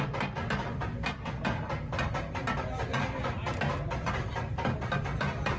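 Metal spatula blade clanging on a large flat iron tawa griddle, chopping and turning fish for katakat. A quick, rhythmic run of sharp strikes, about four a second, with a few short pauses.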